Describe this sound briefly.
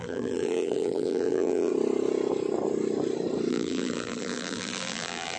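Engine and road noise while riding in slow traffic among motorcycles and cars.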